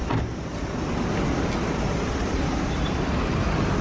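Steady road traffic noise from cars passing along a street, after a short knock just after the start.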